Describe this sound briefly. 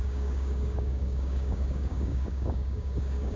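Staten Island Ferry running, its engines a steady low drone, with wind on the microphone and a few scattered knocks.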